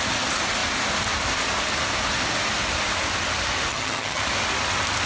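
Steady, even hiss of background noise with a low hum underneath, unchanging throughout, with no distinct events.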